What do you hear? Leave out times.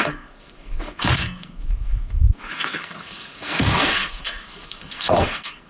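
A power drill running into wood in two long runs, its motor pitch rising and falling as it loads.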